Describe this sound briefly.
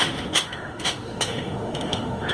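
Plastic bench clamp stand for a rotary tool's flexible shaft being handled and fitted together with its metal hanger rod: a long run of quick, irregular clicks and rattles of plastic and metal parts.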